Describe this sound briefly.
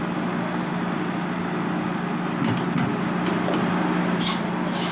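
A cast-iron skillet of fish simmering on a gas burner under a steady hiss.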